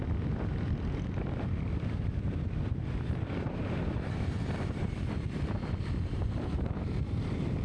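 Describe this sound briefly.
Steady wind buffeting on the microphone of a motor scooter moving at road speed, a heavy low rumble with the ride noise of the scooter beneath it.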